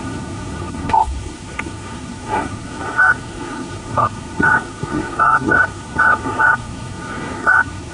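Touch-tone telephone keypad being dialled: eight short two-tone key beeps at uneven intervals, with faint clicks of handling between them.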